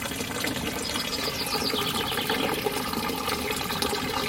La Combe-de-Lancey, France - le hameau de la chapelle séveille doucement
face à l’église à proximité du lavoir.
Les coqs du hameau en appellent au réveil de tous
facing the church near the laundry.
The roosters of the hamlet call for the awakening of all
22 April 2019